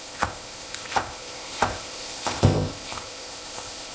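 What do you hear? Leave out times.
Kitchen knife chopping cabbage leaves on a plastic cutting board.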